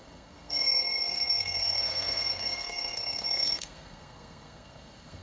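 An alarm clock ringing: a loud, steady, high-pitched ring starts about half a second in, lasts about three seconds and cuts off suddenly.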